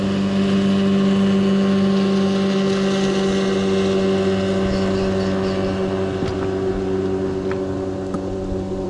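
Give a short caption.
A boat motor running at a steady speed, giving a constant hum that does not change in pitch.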